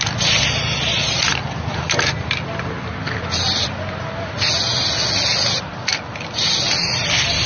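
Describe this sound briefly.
Aerosol spray paint can hissing in many short and longer bursts, each cut off sharply, as graffiti paint is sprayed in strokes.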